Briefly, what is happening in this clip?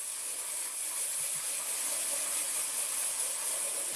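Wooden toy car body held against a sanding disc spinning at about 620 rpm on a 1 hp motor: a steady hiss of abrasive on wood, with the motor under load.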